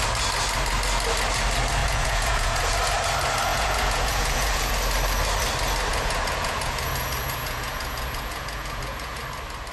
berlin: urbanstraße - the city, the country & me: broken outside lamp
the city, the country & me: august 15, 2010